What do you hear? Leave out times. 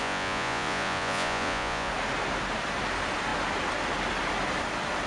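Steady, even hiss of background noise with no distinct events.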